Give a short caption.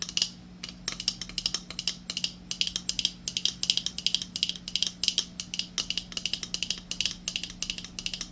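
Fingernails scratching rapidly over the hard shell of a lobster claw, in runs of fine strokes broken by a few short pauses.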